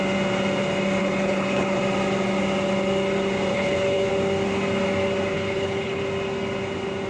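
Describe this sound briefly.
Rice husk grinding plant machinery running: a loud, steady machine hum with several held tones over a rushing noise.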